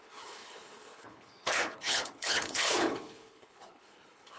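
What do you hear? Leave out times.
Cordless drill-driver running in short bursts on screws in the door and front panel of a washer-dryer, its motor winding up and down with each pull of the trigger.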